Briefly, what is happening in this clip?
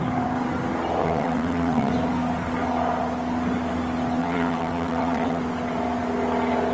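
Steady engine drone, even in pitch and level.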